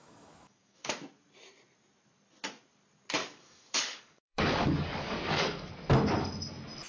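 Four sharp knocks spaced about half a second to a second and a half apart, then a cat rattling a wooden door for a couple of seconds, with one loud bang near the end.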